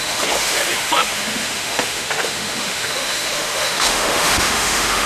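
A few clicks and knocks, then about four seconds in a motor starts with a short burst and runs on as a steady low hum with a faint whine, one knock following soon after.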